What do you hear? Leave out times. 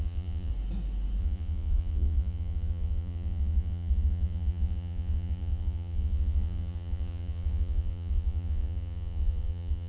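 A truck's engine running steadily under way, heard from inside the cab as a constant low rumble mixed with road noise.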